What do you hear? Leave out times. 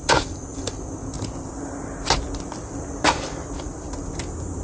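A plasterer's trowel smacking wet plaster onto a concrete-block wall.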